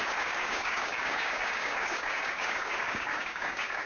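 Audience applauding: dense clapping of many hands, thinning a little toward the end.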